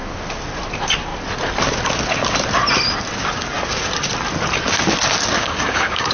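Two dogs play-chasing, their paws making quick, scattered footfalls and scuffs on brick paving and dirt, with a sharper knock about four and a half seconds in.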